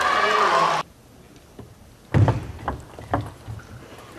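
A second-long burst of cheering in the table tennis hall that cuts off abruptly at an edit. It is followed by a few sharp knocks of play at the table, the first of them loud.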